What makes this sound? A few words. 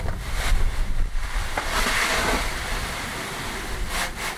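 wheelbarrow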